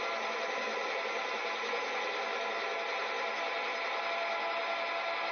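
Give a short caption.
Sieg SC4 metal lathe turning a model steam engine flywheel. A steady machine whine, with the scraping of the cutting tool against the spinning metal.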